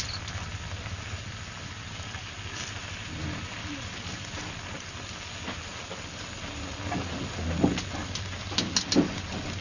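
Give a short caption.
Cooking sounds: food sizzling in a pan, with scattered clinks and scrapes of utensils.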